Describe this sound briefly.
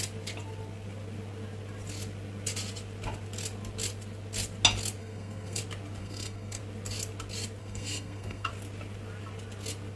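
Kitchen knife cutting a raw potato in the hand, chunks dropping into a pan of chopped vegetables: an irregular string of short crisp clicks and snaps over a faint steady hum.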